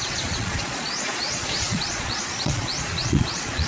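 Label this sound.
falling coconut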